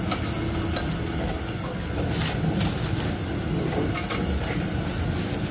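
Sweet potato slices deep-frying in oil over a gas burner: a steady sizzle with a low rumble, and a few sharp crackling pops scattered through it.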